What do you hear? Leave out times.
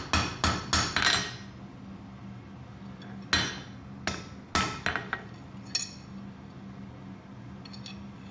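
Blacksmith's hammer striking a small iron pendant, reworking it so its centre line runs straight. A few single blows come first.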